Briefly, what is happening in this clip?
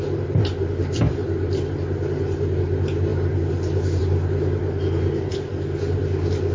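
A steady low hum under soft eating sounds as ripe mango slices dipped in salt and chili are bitten and chewed.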